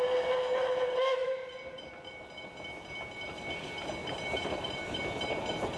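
Steam whistle of an NA-class narrow-gauge steam locomotive blowing one long steady blast that stops about one and a half seconds in, over the steady ringing of level-crossing bells. Then the rumble of the approaching train builds until the end.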